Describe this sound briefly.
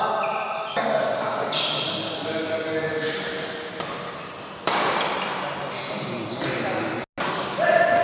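A badminton rally in a sports hall: sharp racket strikes on the shuttlecock and players' footfalls on the court, echoing in the hall. Voices call out throughout.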